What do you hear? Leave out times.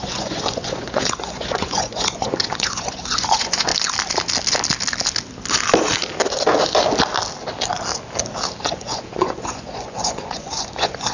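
Cola-flavoured popping candy being chewed and crunched close to the microphone, a dense, continuous run of small pops and crunches.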